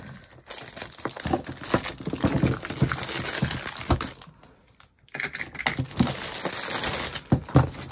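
Thin plastic packaging bag crinkling and rustling as a clear plastic storage box is pulled out of it, with sharp clicks and knocks of hard plastic. It pauses briefly about four and a half seconds in, and the loudest clicks come near the end.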